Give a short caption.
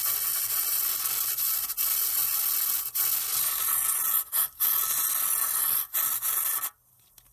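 Aerosol can of Seafoam spraying through its red extension straw into the engine's oil filler and onto the valve-cover baffle.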